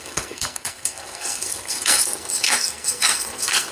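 A few light clicks from a small spice jar, then four short gritty rasps about half a second apart: a hand-held pepper mill being twisted over a pot.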